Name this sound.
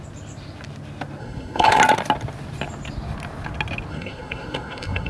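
metal struts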